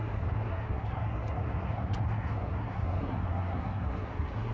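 Steady outdoor background noise: an even low rumble with a constant low hum underneath, like distant traffic or machinery.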